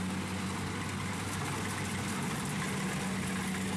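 Kubota DC-70 combine harvester running while it cuts ripe rice: a steady engine drone with a constant low hum that does not change.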